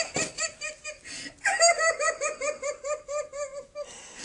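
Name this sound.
laughter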